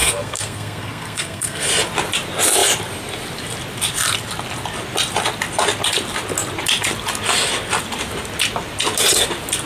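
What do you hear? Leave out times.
Close-up eating sounds of two people eating fish curry and rice with their hands: irregular chewing and crunching, with many short sharp clicks throughout.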